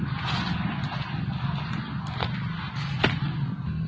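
Rustling with two sharp clicks from handling a coil of nylon snare line, over a low steady hum.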